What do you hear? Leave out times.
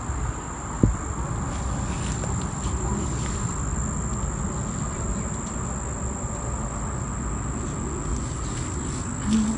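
Crickets singing one steady, high-pitched trill over a low rumble.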